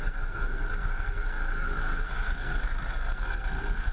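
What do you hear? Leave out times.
Go-kart engine running at speed on track, heard from on board the kart: a loud, steady engine note whose pitch drifts gently up and down as the revs change through the corners.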